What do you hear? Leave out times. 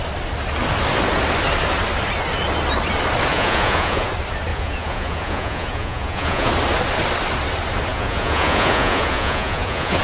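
Ocean surf on a beach.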